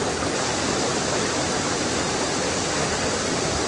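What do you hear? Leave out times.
A rough river rushing steadily, an even noise of flowing water with no change in level.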